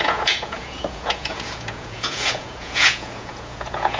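A handful of short, irregular light clicks and taps of hand and metal parts at the mechanical fuel pump of a Toyota 4K engine, as a brass hose barb is fitted into it.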